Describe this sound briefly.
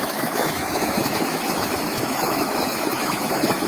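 Shallow creek rushing over rocks, a steady babble of flowing water.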